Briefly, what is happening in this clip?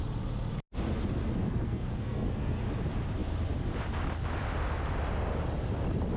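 Honda X-ADV 750 motorcycle on the move: the parallel-twin engine running under steady wind rush on the microphone.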